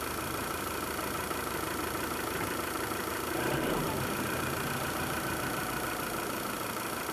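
Toyota Innova Reborn's four-cylinder turbodiesel idling steadily just after a start, heard from inside the cabin, with a brief swell about four seconds in.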